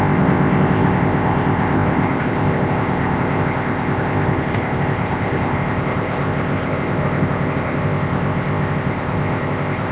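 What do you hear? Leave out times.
Semi-truck diesel engine running steadily at idle while the tractor-trailer backs slowly.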